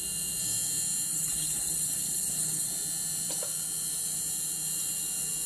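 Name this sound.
ultrasonic cleaner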